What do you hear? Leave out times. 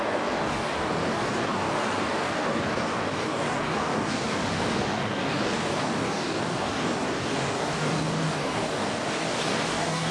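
Loud, steady rushing noise of a colliery pit cage moving in its shaft.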